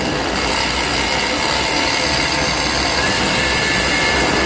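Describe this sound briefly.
Homemade electric jet engine running: an electric motor spins a centrifugal compressor that blows air through a burning combustion chamber, giving a loud, steady rush of air and flame with a whine from the motor.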